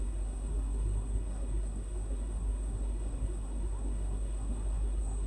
Fen Covert, Suffolk, UK - Two Robins sing in the damp dusk woodlands
This a spooky place, especially at dusk. It is wet and marshy. Fallen trees grow twisting branches that slither over each other. White birch trunks almost glow in the fading light. Breaths of wind occasionally pass by leaving errie stillness in their wake.